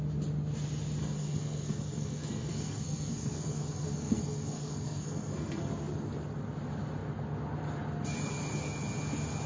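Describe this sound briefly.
Inside a moving city bus: steady drive hum and road noise.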